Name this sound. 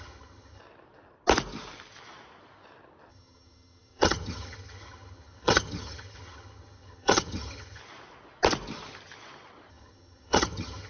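pistol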